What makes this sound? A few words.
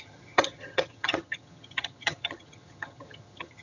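plastic parts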